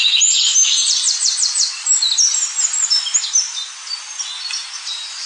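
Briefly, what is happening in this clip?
Songbirds singing.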